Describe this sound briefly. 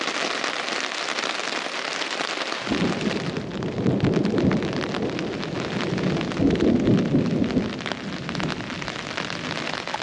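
Steady rain falling.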